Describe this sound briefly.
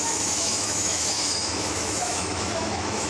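MTR M-Train metro carriage running through a tunnel, heard from inside the car: a loud, steady rolling and running noise with a constant low hum, and a high squeal that comes and goes.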